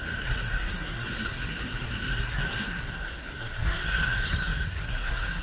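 Wind buffeting an action camera's microphone during a fast downhill slide on groomed snow, with the hiss of sliding on the snow swelling twice, about one and a half seconds in and more strongly about three and a half seconds in.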